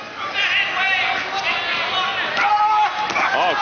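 Voices shouting around a wrestling mat as a heavyweight freestyle wrestler is thrown, with a thud of the body landing on the mat about two and a half seconds in.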